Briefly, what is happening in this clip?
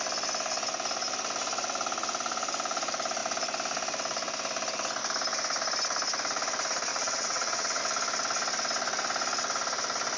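Walk-behind rotary tiller's small engine running steadily under load as the rotary tines churn through weedy soil.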